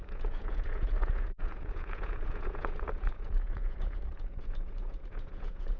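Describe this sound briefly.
Trittbrett Sultan Plus electric scooter riding over a rough, loose offroad trail: a steady low rumble with a constant rattle and clatter of small knocks as the hard-pumped road tyres and unsprung rear end jolt over the bumps.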